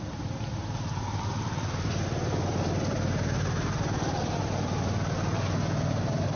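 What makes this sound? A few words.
engine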